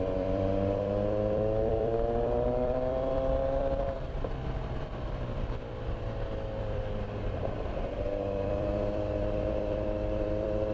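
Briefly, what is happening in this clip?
Onboard sound of a Kawasaki Z900's inline-four engine under way, over steady wind rumble. The engine note climbs slowly through each stretch and drops back several times as the bike changes gear.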